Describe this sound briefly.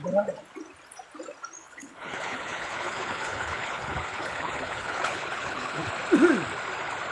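Water sloshing and gurgling in a wooden gold pan as it is swirled and dipped in a shallow river, washing off the gravel down to the black sand.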